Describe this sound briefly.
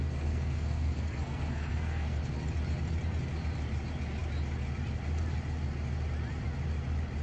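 Parade cars and trucks driving slowly past at low engine speed, a steady low engine rumble.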